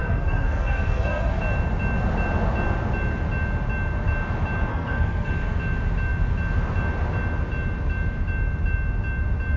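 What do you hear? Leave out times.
Railroad crossing signal bell ringing in rapid, evenly repeated dings, warning that a train is approaching while the crossing gates lower.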